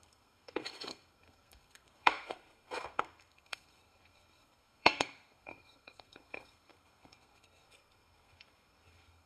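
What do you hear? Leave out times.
Ceramic bowl and plate clinking and knocking against each other in about six short clusters of sharp knocks, as a bowl of packed rice is turned out onto a plate.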